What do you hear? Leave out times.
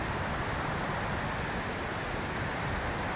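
Steady rush of wind over the microphone of a tail-mounted camera on a radio-controlled electric airplane in flight, an even hiss with no clear motor whine.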